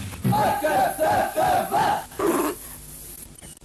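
A voice whooping: about five quick rising-and-falling calls in a row, then one lower shout.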